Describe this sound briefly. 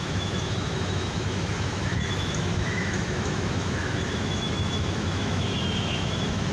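Steady rushing rumble of a river in flood, with faint short high chirps here and there.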